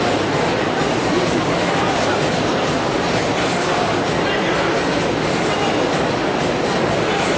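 Steady babble of many voices talking at once in a large, busy indoor hall, with no single voice standing out.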